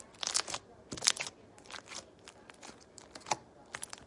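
Pink glossy slime being stretched and folded by hand, giving off irregular sharp clicks and crackles.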